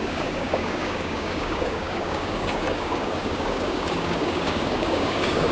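Mountain stream running over rocks, a steady rushing of water.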